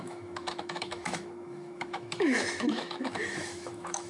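Computer keyboard typing, a run of irregular key clicks as numbers are entered. About halfway through, a brief falling-pitched sound rises above the clicks.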